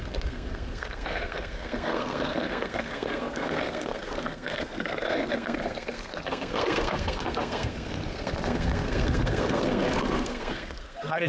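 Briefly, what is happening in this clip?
Mountain bike rolling down a rocky dirt singletrack, heard from a handlebar-mounted camera: tyres on dirt and rock, the bike rattling over bumps, and wind rumbling on the microphone. There are sharp knocks throughout.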